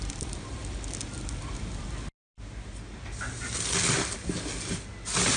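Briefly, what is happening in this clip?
Foam-bead slime being pressed and crunched, fairly soft.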